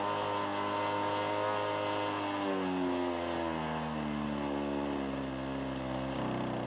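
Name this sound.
model aircraft engine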